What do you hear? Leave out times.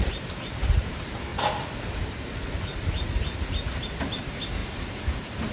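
Rural outdoor ambience: wind rumbles on the microphone under a steady high whine.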